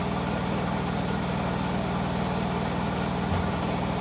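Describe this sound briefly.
Hotpoint washing machines on a spin-only cycle, drums spinning at high speed, up to 1200 rpm: a steady hum of motors and drums.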